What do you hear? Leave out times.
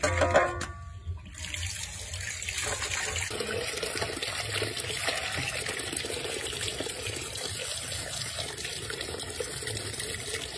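Water pouring from a pipe into a plastic basin, splashing over a snake carcass as it is rinsed and cleaned by hand.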